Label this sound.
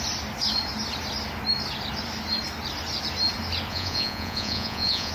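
bird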